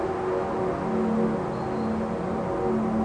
Hildesheim, Deutschland - Kirchengeläut zweiter Advent
Das Kirchengeläut zum zweiten Advent mischt sich zu einem einzigen Klang, gehört von oberhalb der Stadt. Unterbrochen durch den 10-Uhr-Schlag der Moritzberger Kirchen. Strahlend blauer Himmel, etwa 0°C und Raureif.
Church bells on second advent mixed into one sound, heard from above the city. Clear blue sky, around 0°C, hoarfrost.
Recording: Zoom H2